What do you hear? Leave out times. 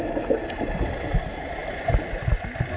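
Underwater sound picked up through an action camera's waterproof housing: a continuous muffled, rumbling wash of water with a faint steady hum.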